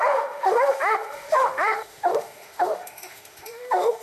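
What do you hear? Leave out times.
Several hunting hounds barking treed at a mountain lion up a pine tree.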